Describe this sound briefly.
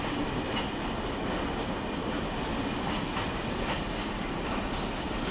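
Freight train of container wagons rolling past at close range, its wheels clattering over the rail joints with faint squeals now and then.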